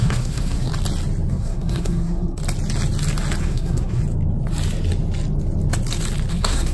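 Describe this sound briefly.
Hands crushing a dry, crumbly chalk block into powder: continuous crunching and crumbling with many small crackles.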